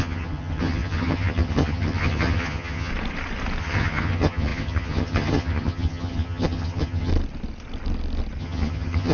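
Mountain bike rolling over a wooden bridge and onto a rocky dirt trail: steady tyre and drivetrain noise broken by frequent short knocks and rattles from the bumps. Wind buffets the microphone as the bike moves.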